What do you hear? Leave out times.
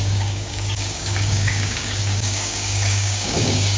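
Flour-dredged chicken pieces frying in hot oil in a pan.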